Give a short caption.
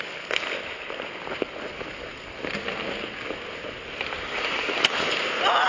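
Hockey skates scraping and carving on the ice, with a few sharp clacks of stick and puck.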